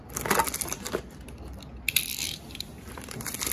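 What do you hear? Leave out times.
Label being torn and peeled off a plastic water bottle.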